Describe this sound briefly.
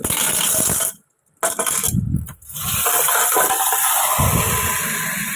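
Coloured pebbles rattling and clinking in a glass bowl as they are scrubbed and rinsed under a running tap, with water splashing into the sink, in short stretches broken by sudden silences.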